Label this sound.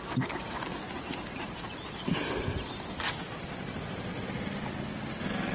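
chirp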